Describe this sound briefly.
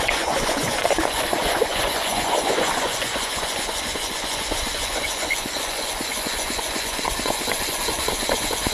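Steady rush of running river water and wind on the microphone.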